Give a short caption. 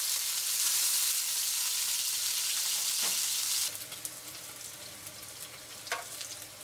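Floured chicken tenderloins shallow-frying in oil in a frying pan.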